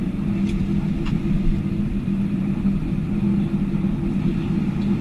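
Steady cabin noise of a Boeing 777-300ER taxiing, its GE90 engines at idle heard through the cabin as a low hum with a constant drone. A couple of faint ticks about a second in.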